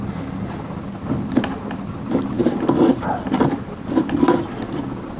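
Rear wheel of a 120 W electric mini-bike scooter turned slowly by hand. The toothed drive belt gives faint, irregular clicks and a soft rubbing as it rides over the teeth of the wheel's belt rim, starting about a second in. The belt is not seating properly on the teeth.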